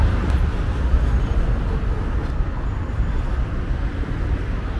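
Outdoor street ambience dominated by a steady low rumble of road traffic.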